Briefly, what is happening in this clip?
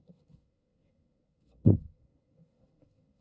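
Scattered handling noises: clicks, rustles and light knocks with quiet gaps between them.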